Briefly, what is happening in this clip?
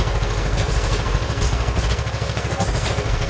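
Engine of a covered lake tourist boat under way, running steadily with a rapid knocking beat and a heavy low drone.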